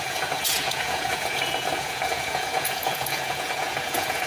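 Gas stove burner flame hissing steadily under corn cobs roasting on a wire grill rack, with a few faint crackles.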